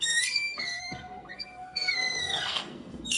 Porte de la loge, collège de Saint-Estève, Pyrénées-Orientales, France - Porte de la loge
La porte de la loge.
Preneuse de son : Aurélia.
17 February 2011